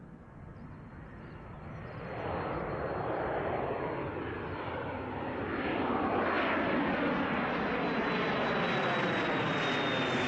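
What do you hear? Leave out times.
An aircraft's engines passing close.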